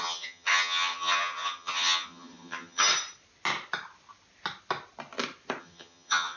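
Metal teaspoons stirring and scraping dry citric acid and baking soda powder in small plastic bowls: a run of short scrapes and clicks, with one sharper ringing clink of metal about two and a half seconds in.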